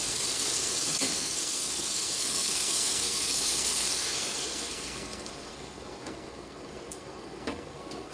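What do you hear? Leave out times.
A metal spatula stirs spiced onions frying in oil in a metal karai, with sharp clacks of the spatula against the pan over a steady sizzle.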